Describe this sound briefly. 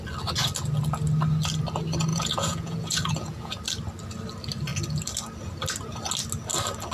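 Close-miked eating sounds: chewing and wet mouth clicks, with the squish of a hand mixing rice and curry gravy on a steel plate.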